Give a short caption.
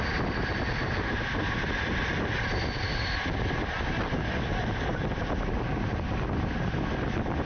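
Steady rushing noise of a racing bicycle in motion, mostly wind buffeting the camera microphone with tyre and drivetrain hum underneath. A few short high squeaks rise above it now and then.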